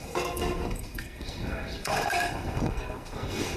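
A serving spoon scraping and knocking against a metal cooking pot as a cooked stuffed artichoke is lifted out, with a louder knock about two seconds in.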